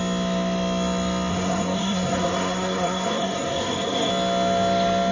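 Electric hydraulic pump motor of a self-propelled scissor lift running with a steady hum as the platform is raised.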